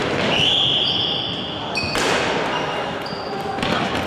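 Floorball play in a sports hall: short high squeaks of sneakers on the hall floor, sharp clicks of sticks on the ball, and echoing background noise from players and spectators.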